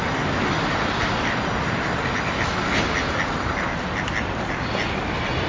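Mallard ducks quacking in a run of short, repeated calls over a steady low background rumble.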